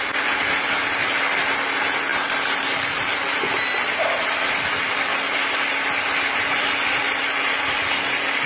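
Tomato sauce bubbling and sizzling steadily as it reduces in a nonstick pan on an induction cooktop, with a steady hum underneath. A few light taps of chopsticks against the pan as the meatballs are turned.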